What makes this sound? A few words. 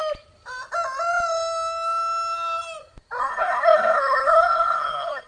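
rooster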